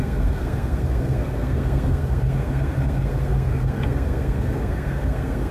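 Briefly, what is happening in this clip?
Union Pacific double-stack container freight train rolling past, a steady low rumble heard from inside a car's cabin.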